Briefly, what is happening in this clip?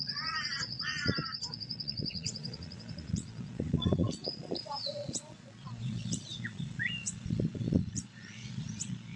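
Noisy miners calling: a busy run of short chirps and harsh squawks.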